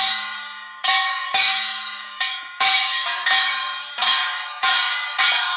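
Kkwaenggwari, the small Korean brass gong, struck with a mallet about ten times in a loose rhythm of single and paired strokes. Each stroke is bright and metallic and rings on, fading before the next. This is the teacher's demonstration of the 'geurang-gaeng' stroke.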